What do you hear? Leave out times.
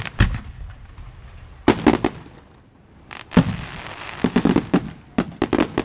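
Aerial firework shells bursting overhead.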